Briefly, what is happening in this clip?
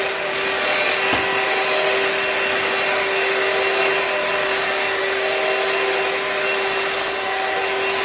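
BlitzWolf BW-AR182 cordless stick vacuum running steadily on carpet: a steady motor whine over the hiss of the airflow.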